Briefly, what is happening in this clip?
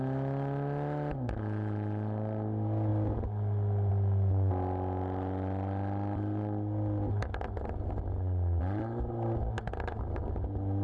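Audi S3 8V's turbocharged 2.0-litre four-cylinder running through an Armytrix valve-controlled exhaust, revved again and again, its pitch climbing and falling back.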